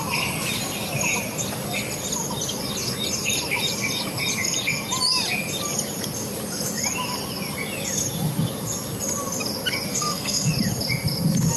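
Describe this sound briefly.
Insects chirring steadily in a high, pulsing drone.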